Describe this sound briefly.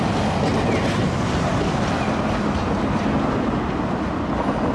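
Street tram running along the street amid road traffic.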